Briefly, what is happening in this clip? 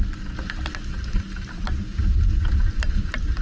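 Steady rain with scattered sharp drops ticking on a nearby surface, over a continuous low rumble.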